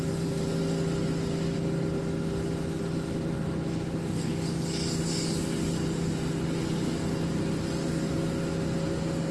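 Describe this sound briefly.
The crane's 1430 kW Cat diesel engine running steadily under load while the hoist winch lifts a 100-ton test load.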